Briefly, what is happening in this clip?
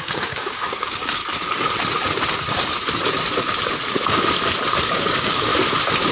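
Many fish leaping out of the water and splashing back inside a drawn-in net: a busy patter of splashes and slaps that grows louder as the catch is crowded together.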